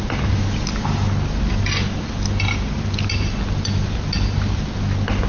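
Metal cutlery clinking and scraping against plates: a scattering of short, sharp clinks, some with a light ring, over a steady low electrical hum.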